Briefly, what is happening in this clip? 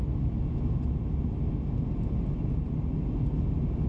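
Cabin noise of an Airbus A330's Rolls-Royce Trent 700 engines and the rushing airflow at climb-out: a steady, loud low rumble with a faint hum in it.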